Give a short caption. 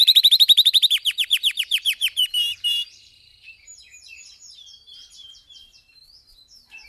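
Red factor canary singing.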